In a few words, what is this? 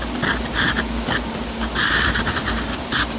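fountain pen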